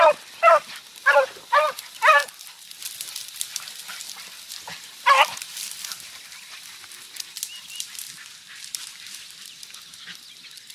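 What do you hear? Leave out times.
Hunting beagle baying on a rabbit's scent trail: a quick, evenly spaced run of about seven short barking cries.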